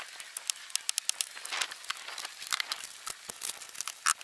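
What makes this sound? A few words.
hammer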